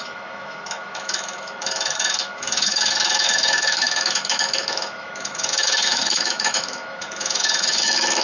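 Wood lathe spinning a natural-edge bowl blank while a 5/8-inch bowl gouge cuts it: the lathe runs with a steady hum, then from about one and a half seconds in come three passes of the gouge, each a loud hissing cut of one to two seconds with fine rapid ticking, the interrupted cut across the uneven natural edge.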